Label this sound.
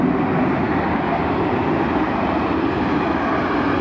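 freight train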